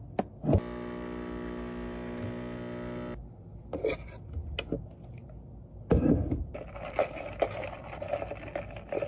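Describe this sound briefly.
A Nespresso-type capsule coffee machine in use.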